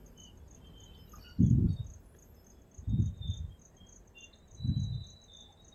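Crickets chirping steadily at a high pitch. Under them, dull low thuds come about every second and a half, one of them a quick double, as the passenger coaches' wheels cross rail joints while the train moves off.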